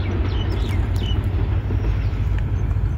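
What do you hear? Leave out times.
Low steady rumble of an approaching train.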